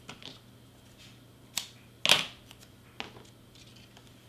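Cardstock pieces being handled and set down on a cutting mat: a few short paper rustles and taps, the loudest about two seconds in.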